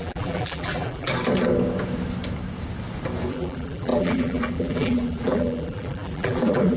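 Light metal clicks and clinks, about half a dozen spread out, some ringing briefly. They come from a steel tool-post stud being screwed by hand into the compound slide of a Weisan WM210F400 bench lathe, with metal parts knocking together as they are handled.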